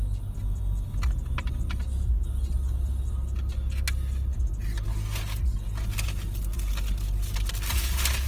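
Steady low road rumble inside a car's cabin at highway speed, with scattered light clicks and rattles. From about halfway a rustling hiss rises over it, and the sound drops out for an instant near the end.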